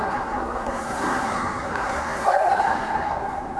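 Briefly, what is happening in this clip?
Ice hockey rink during play: several voices calling out in long, drawn-out shouts at different pitches over a steady din from the ice and the stands.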